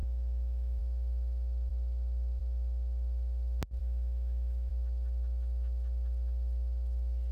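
Loud, steady low electrical hum with faint steady higher tones over it, cutting out for an instant about three and a half seconds in.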